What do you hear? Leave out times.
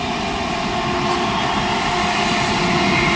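Intercity passenger train hauled by an electric locomotive rolling past.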